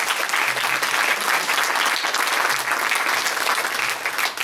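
Applause from a roomful of people, a dense run of hand claps that dies away near the end.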